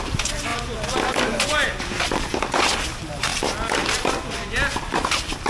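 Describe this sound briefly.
Footsteps on a paved walkway mixed with the sharp pops of tennis balls being struck on nearby clay courts, irregular and scattered throughout, with voices in the background.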